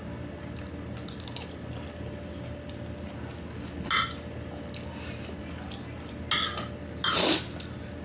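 Metal spoon and fork clinking and scraping on a dinner plate while eating, with one sharp clink about four seconds in and a few softer scrapes later, over a faint steady hum.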